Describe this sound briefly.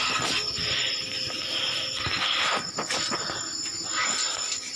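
Night insects trilling at a steady high pitch, with a few scattered clicks and rustles.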